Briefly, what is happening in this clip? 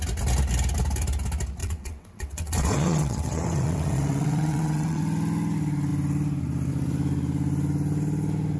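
Monster truck engine running loud with a rough, uneven low rumble.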